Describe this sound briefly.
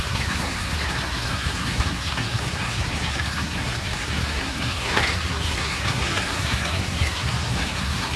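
Pond water running and trickling steadily, with a few faint clicks.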